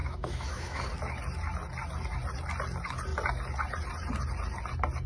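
Steel spoon stirring thick batter in a glass bowl: a run of wet stirring sounds with small clicks and scrapes of the spoon against the glass.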